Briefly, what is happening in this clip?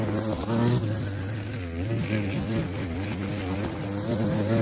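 Small engine of a wheeled push-type string mower running, heard from a distance as a buzz. Its pitch wavers up and down as the nylon line cuts through the grass under changing load.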